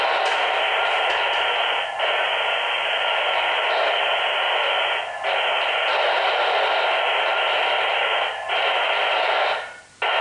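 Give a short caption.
VARA HF modem data signal carrying a Winlink exchange over walkie-talkie audio.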